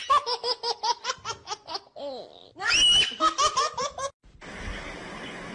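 High-pitched squealing laughter in two bouts, each a shrill held squeal breaking into rapid ha-ha pulses. About four and a half seconds in it cuts to a steady outdoor hiss.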